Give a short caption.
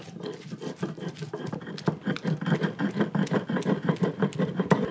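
A stone grinding slab (metate) and hand stone grinding roasted tomatoes and chilies into a wet paste: quick rhythmic back-and-forth scraping of stone over stone and mash.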